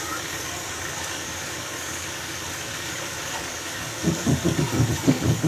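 Steady hiss of a gas stove burner under a metal kadai of curry cooking. About four seconds in, a spatula starts stirring in the kadai, giving a quick run of low knocks and scrapes.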